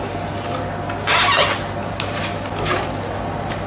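Silicone spatula stirring and scraping thick cake batter in a glass bowl: a few soft, wet squelches about one and a half seconds in and a light tick a little later, over a steady low hum.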